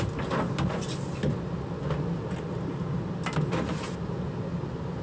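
Cardboard box and plastic storage bin being set down and shifted on a steel-topped workbench: a few short knocks and scrapes, over a steady low hum.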